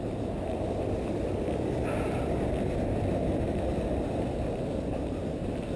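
Steady low rumble of wind buffeting a moving camera's microphone, swelling a little about two and a half seconds in.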